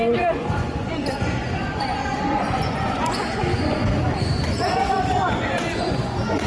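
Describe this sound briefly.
A basketball being dribbled on an indoor court, its bounces sounding as scattered sharp knocks, under indistinct voices and shouts from players and spectators.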